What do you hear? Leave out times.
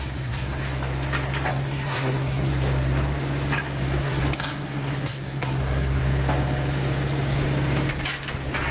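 Hydraulic excavator's diesel engine running steadily while its demolition attachment rips into a wooden building.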